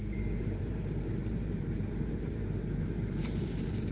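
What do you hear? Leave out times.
Tow truck's engine idling steadily.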